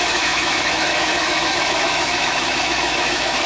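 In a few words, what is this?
car engine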